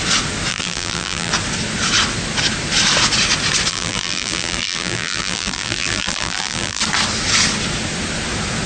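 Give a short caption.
Hands handling a slim bifold wallet with a carbon-fibre-textured finish, opening, flexing and folding it shut. The material gives many small irregular clicks, scrapes and rustles.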